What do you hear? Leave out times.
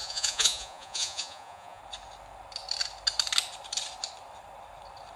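Wave-edge craft scissors snipping along the edge of a piece of cardstock: quiet crisp cuts in quick runs of several snips, with short pauses between the runs.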